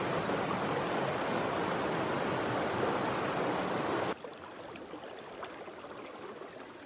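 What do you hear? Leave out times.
Mountain stream rushing over rocks and riffles in a steady, even rush.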